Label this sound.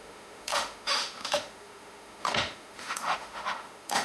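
slime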